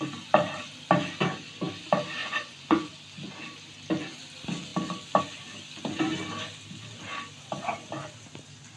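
Wooden spoon scraping and knocking against a non-stick frying pan, about one or two strokes a second, as garlic-ginger paste fries in a little oil with a soft sizzle underneath.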